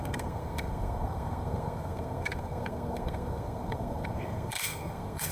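Metal clicks and rattles from an AK-pattern pistol and its magazine being handled, with a loud metallic clack about four and a half seconds in and a sharp click just after.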